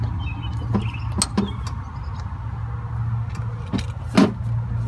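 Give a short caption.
Scattered metallic clicks and clinks of a wrench working on the mounting bolts of a John Deere 4440's air-conditioning compressor.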